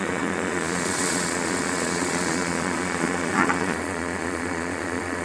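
XCMG XE210i crawler excavator running steadily as it digs and swings a loaded bucket, with a brief hiss early and a short sharp sound a little before three and a half seconds in, after which the engine note drops slightly.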